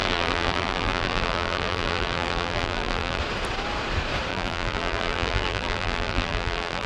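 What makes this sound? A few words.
jet airliner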